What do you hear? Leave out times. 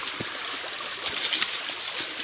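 Small, shallow forest stream trickling steadily over rocks, with a few faint clicks.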